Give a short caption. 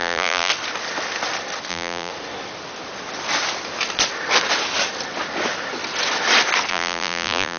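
Footsteps through dry fallen leaves.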